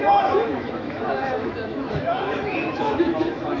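Several voices talking over one another, a background chatter of people picked up by the pitchside microphone, loudest just after the start.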